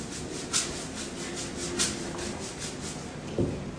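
Soft scattered rustles and clicks over a faint steady hum, with one low thump about three and a half seconds in.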